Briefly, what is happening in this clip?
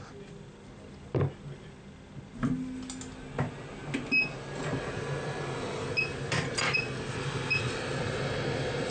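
Several sharp clicks and taps of a metal scalpel and tweezers against a steel BGA reballing stencil.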